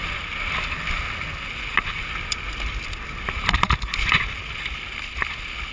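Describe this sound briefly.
Mountain bike rolling fast down a rough dirt trail.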